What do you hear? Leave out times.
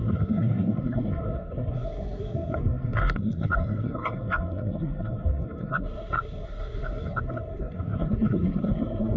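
Muffled underwater sound through a camera housing: a scuba diver's regulator breathing.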